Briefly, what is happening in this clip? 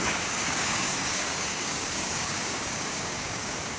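Heavy ocean surf breaking on a rocky shore.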